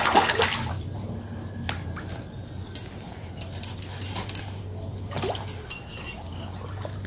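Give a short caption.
A hooked fish splashing and thrashing at the surface of a pond, in several irregular bursts.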